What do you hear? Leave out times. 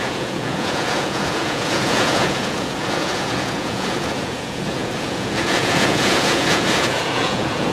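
Tropical-storm wind gusts and wind-driven rain blowing across the microphone in a steady, loud rush.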